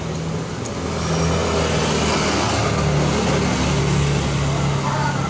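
A motor vehicle passing by: engine noise swelling to a peak about two and a half seconds in, then fading.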